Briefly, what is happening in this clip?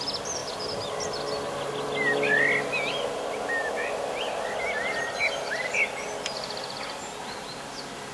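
Small wild birds chirping and singing in short bouts over a steady low background hum.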